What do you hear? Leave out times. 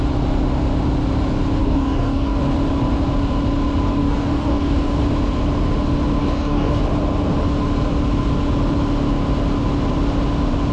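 2023 Honda CB500F's parallel-twin engine running at a steady pitch while riding, with a rushing noise of wind and road underneath.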